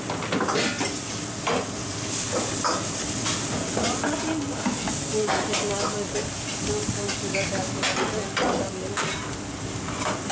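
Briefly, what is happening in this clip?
Uttappams and a dosa sizzling in oil on a hot flat griddle, with a metal spatula scraping and tapping against the plate many times.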